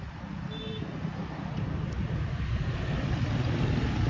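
Road traffic: cars and motorbikes passing close by, a steady rumble of engines and tyres that grows slowly louder, with a short faint tone about a second in.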